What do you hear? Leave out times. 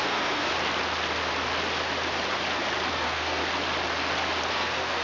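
Shallow river rushing steadily over rocks, with a low rumble underneath for most of the first two-thirds and a brief run of high chirps a little after it stops.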